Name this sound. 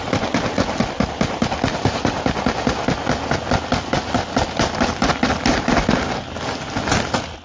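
stick beating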